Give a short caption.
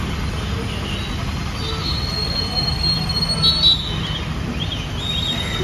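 Street traffic: a steady low rumble of passing motorbikes and cars.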